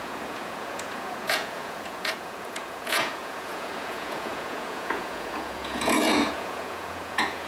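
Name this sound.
marking knife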